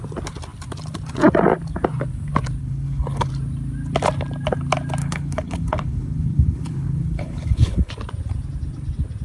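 Woven bamboo fish trap knocked and shaken over a plastic bucket to empty out its catch: a run of sharp clicks and rattles, loudest about a second in, over a low steady hum.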